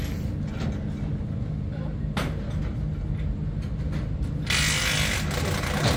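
Machinery running with a steady low rumble while a fairground ride is taken down, with scattered metallic clicks and knocks. There is a sharp knock about two seconds in and a loud hiss lasting about a second near four and a half seconds in.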